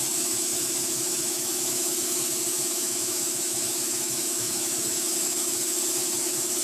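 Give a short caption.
Gravity-feed automotive paint spray gun hissing steadily as compressed air atomises clear coat onto a car hood.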